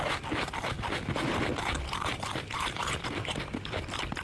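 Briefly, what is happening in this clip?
Soft, frosty ice being bitten and chewed close to the microphone: a dense run of crisp crunches and crackles.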